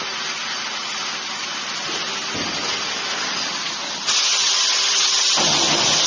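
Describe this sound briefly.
CNC router spindle running with a steady whine while it cuts into a fibreboard sheet.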